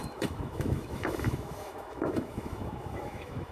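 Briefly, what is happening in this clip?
Hand tool tapping a brick to trim it to size.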